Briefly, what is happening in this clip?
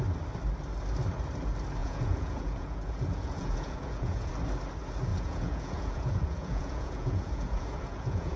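Heavy thunderstorm rain pounding on a car's roof and windshield in strong gusty wind, heard from inside the cabin.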